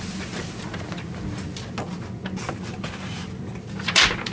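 Low steady hum with a sharp knock about three and a half seconds in and a lighter one just before the end.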